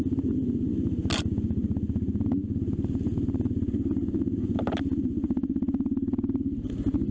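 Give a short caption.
Off-road trail motorcycle engine running steadily, heard close up from on board the moving bike.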